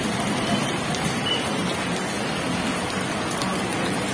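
Chicken satay skewers sizzling over a long charcoal grill: a steady crackling hiss with scattered small pops.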